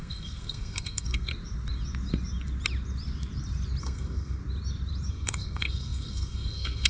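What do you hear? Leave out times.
Small birds chirping steadily, many short high calls, over a low rumble of wind on the microphone, with a few sharp clicks scattered through.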